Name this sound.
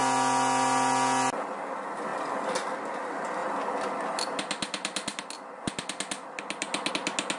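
hammer on anvil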